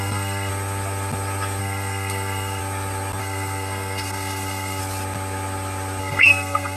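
Steady electrical mains hum: a low drone with a stack of steady higher tones above it, and one short high-pitched sound near the end.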